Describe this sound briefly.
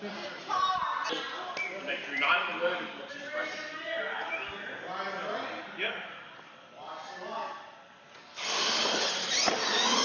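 Indistinct voices of people talking in a large echoing hall, mixed with the whine of electric R/C monster trucks running on a concrete floor.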